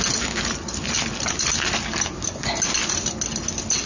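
Metal handle rings of a woven handbag clinking and clicking irregularly as the bag is handled, with small rustles from the woven strips.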